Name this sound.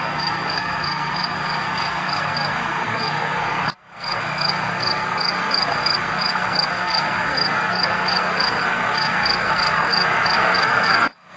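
cricket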